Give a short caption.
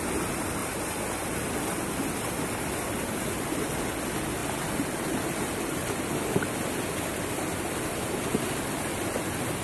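Steady rushing of a stream of grey, ash-laden water flowing through volcanic debris, loud and unchanging, with no speech.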